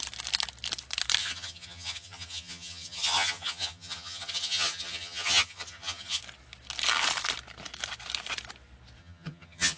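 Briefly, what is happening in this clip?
Foil trading-card pack wrappers (Panini Contenders football packs) being torn open and crinkled by hand, in repeated crackling bursts.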